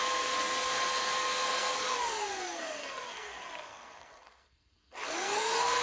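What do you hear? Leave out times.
Electric sander motor switched on, its whine rising quickly to a steady pitch and running.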